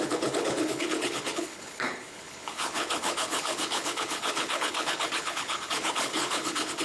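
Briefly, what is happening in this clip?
Green water-soluble crayon stick rubbed quickly back and forth on textured watercolour paper: scratchy scrubbing strokes in three long runs, with two sharp knocks between them.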